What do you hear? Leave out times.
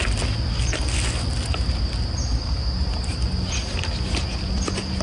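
A steady high-pitched insect drone, with scattered soft clicks and rustles and a low rumble underneath.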